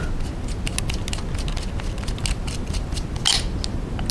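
Small hand screwdriver turning a screw into a carbon-fibre gimbal plate: faint light clicks of the tool and screw, with one sharp louder click about three and a half seconds in.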